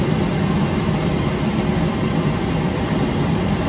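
Steady low mechanical drone with an even rushing noise over it, heard inside an RV cabin.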